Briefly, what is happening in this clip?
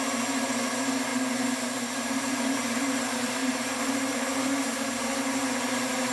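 Octocopter's eight electric motors and propellers running steadily in flight, recorded on board: a loud, even whine at a nearly constant pitch.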